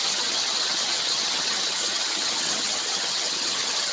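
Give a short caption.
Heavy tropical rain pouring steadily onto a wet yard, a dense, even hiss of falling water with no let-up.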